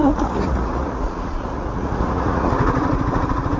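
Royal Enfield Meteor 350's single-cylinder engine running under way, with a steady low beat of firing pulses that grows plainer in the second half, over wind and road noise.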